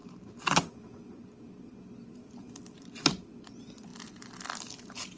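Thick slime being pressed and poked by hand in a plastic tub: squelching with two sharp pops, about half a second in and about three seconds in, and a few softer crackles near the end.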